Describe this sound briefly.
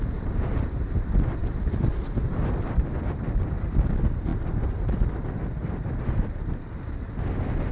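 Yamaha XT250 single-cylinder four-stroke trail bike riding along with wind buffeting the microphone.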